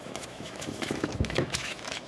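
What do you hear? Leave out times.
Trading-card pack wrappers being torn open and crinkled in two spells, with light clicks and slides of baseball cards being shuffled and handled between them.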